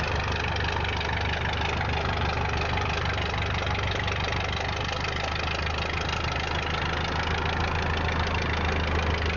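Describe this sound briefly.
Diesel engine of a 4x4 trial truck running under load as it crawls up a steep slope.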